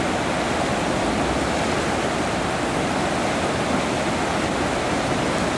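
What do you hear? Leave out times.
Whitewater rushing through an artificial concrete slalom canoe course, churning over plastic obstacle blocks in a loud, steady, unbroken rush.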